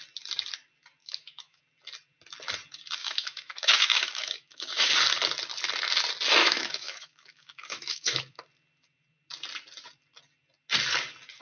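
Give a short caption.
Foil wrapper of a 2013-14 Select hockey card pack being torn and crinkled, mixed with cards sliding and flicking against each other in the hands.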